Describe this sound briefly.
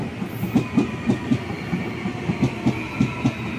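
Electric commuter train passing close by: wheels clacking in a quick, even rhythm over the rail joints, over a high whine that slowly falls in pitch.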